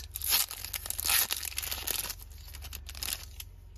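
A foil Pokémon trading-card booster pack being torn open by hand. There are sharp rips about half a second and one and a half seconds in, then crinkling of the wrapper that dies down near the end.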